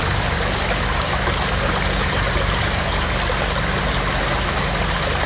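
A small garden brook with water running steadily over rounded pebbles and stones in a shallow rocky bed.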